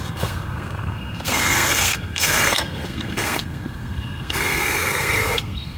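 Aerosol marking paint sprayed from an inverted can on a wand applicator, hissing in four short spurts as a bed line is drawn on the dirt. The last spurt is the longest, about a second, and there is a sharp click midway.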